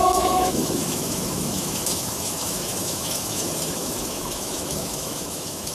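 Steady rain ambience, a soft hiss with faint pattering, slowly fading out toward the end. In the first second the tail of a wolf howl dies away.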